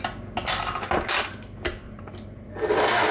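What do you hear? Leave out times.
A few sharp clacks and knocks as the tilt-head stand mixer's head is lowered into place.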